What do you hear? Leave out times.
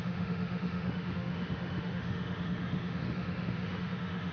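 Boat engine running with a steady low drone.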